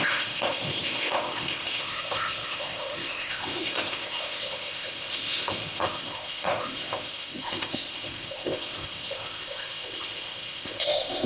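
Shredded cabbage sizzling as it fries in a pan, stirred with a spatula that scrapes and knocks against the pan at irregular moments. A cluster of louder clatters comes near the end.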